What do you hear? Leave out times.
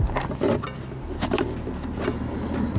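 Hard plastic knocks and clacks as an aftermarket armrest's mounting piece is pushed and fitted into a car's center console.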